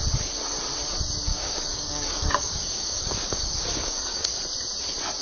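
Footsteps crunching on stony ground, with a steady high-pitched insect drone from the trees.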